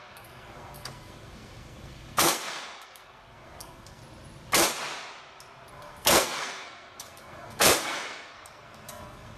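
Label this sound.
gunshot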